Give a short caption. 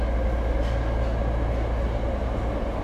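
Tokyo Metro 02 series subway train running: a steady deep rumble of wheels and running gear.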